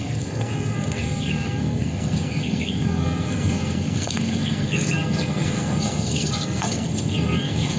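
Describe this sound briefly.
Outdoor birdsong: many short bird chirps and calls throughout, over a steady low background hum.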